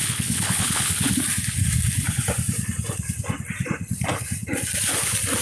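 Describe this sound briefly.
Dry rice stalks and grass rustling and swishing steadily as dogs and a walker push through them.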